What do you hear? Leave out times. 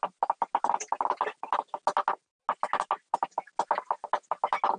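Dry-erase marker squeaking in quick short strokes as words are written on a whiteboard, with a couple of brief pauses between phrases.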